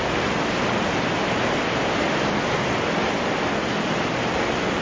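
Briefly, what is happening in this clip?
Water rushing steadily down an enclosed tube water slide, an even, full hiss of flowing water.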